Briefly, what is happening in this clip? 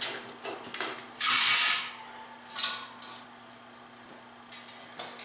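Metal clinks and rattles of a propane heater's hose regulator fitting being handled and brought to the valve of a 20 lb propane tank.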